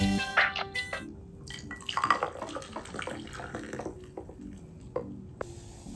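Coffee poured over ice and milk in a tall glass: liquid splashing, with ice cubes clinking against the glass. Near the end, frothed milk is poured into a glass of coffee.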